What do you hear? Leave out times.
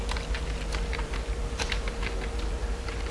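Computer keyboard typing: a fast, irregular run of key clicks over a steady electrical hum.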